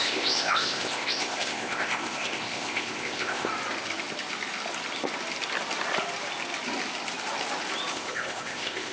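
Steady outdoor hiss with a few short bird chirps about half a second in and scattered faint clicks.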